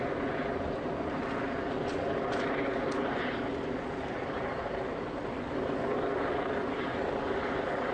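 Steady, unbroken drone of a helicopter overhead, mixed with street traffic noise.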